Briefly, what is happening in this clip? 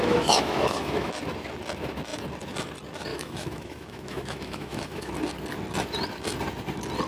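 Close-miked eating sounds: chewing raw red tilapia, with kitchen scissors snipping slices from the fish and food being handled, scattered with short clicks.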